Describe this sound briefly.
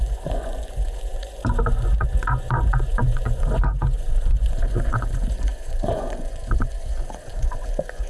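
Underwater rumble of water moving past a camera housing on a speargun.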